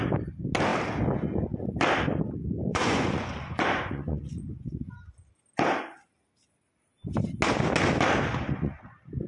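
Ayyan Crackers 'Dil Maange More' firework firing a series of sharp shots, about one a second, each trailing off. After a break of about a second and a half, three shots come in quick succession near the end.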